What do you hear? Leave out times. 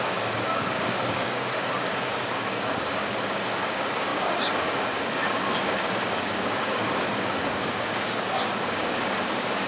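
A 2018 Chevrolet Colorado pickup's engine idling steadily, with a low even hum, as the truck creeps slowly forward.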